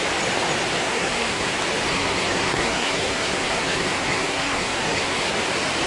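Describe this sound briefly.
Steady rain falling on garden plants, an even hiss.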